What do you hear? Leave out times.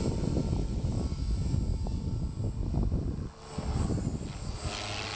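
Walkera V450 electric 450-size RC helicopter flying 3D aerobatics at a distance. Its rotor and motor whine slides up and down in pitch with the manoeuvres under heavy wind buffeting on the microphone.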